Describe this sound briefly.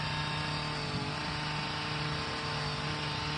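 Small gas-powered garden tiller running steadily as it churns garden soil and compost into a clay bed.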